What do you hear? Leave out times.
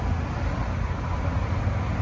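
A 1989 Carrier TECH2000 5-ton, three-phase air conditioner condensing unit running: a steady low hum with the air noise of the condenser fan. A single sharp click sounds late on.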